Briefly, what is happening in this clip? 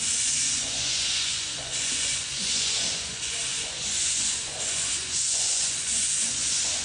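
Narrow-gauge steam locomotive chuffing steadily as it works.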